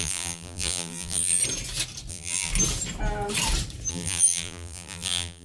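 Plastic clothes hangers clacking and sliding along a clothing rack as garments are pushed aside one by one, with fabric rustling; a series of irregular sharp clicks, the loudest about four seconds in.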